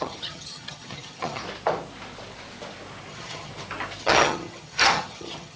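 Scattered knocks and clunks as a house's front door is unlatched and opened; the two loudest clunks come near the end, about a second apart.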